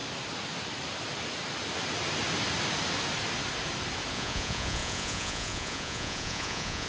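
Wind moving through the autumn trees, a steady rustling hiss of leaves that swells about one and a half seconds in and eases off again, with a brief low rumble about four and a half seconds in.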